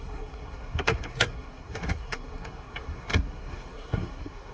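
Plastic cards being pushed into the gaps around a car dashboard's air vent trim to force its retaining tabs: scattered light clicks and scrapes of plastic on plastic, the loudest about three and a half seconds in.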